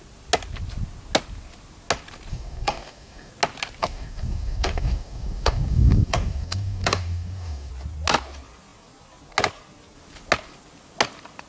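Restored hook-bladed knife chopping into a dry wooden branch resting on a post stump: about fourteen sharp chops, roughly one a second, with a low rumble under the strikes in the middle.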